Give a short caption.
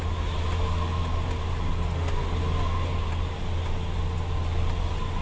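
Fuso Fighter dump truck's diesel engine running steadily under way, a constant low drone with road noise, heard from inside the cab.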